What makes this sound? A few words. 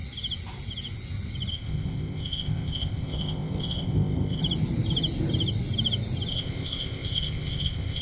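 cricket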